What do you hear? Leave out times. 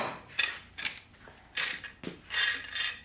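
Metal bar clamp being slid into place and tightened on a wooden workpiece: a series of irregular clicks, knocks and metallic rattles.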